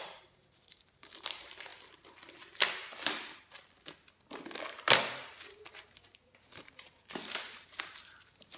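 Clear plastic shrink wrap being torn open and peeled off a hardcover book, crinkling in irregular crackles, loudest about four and a half seconds in.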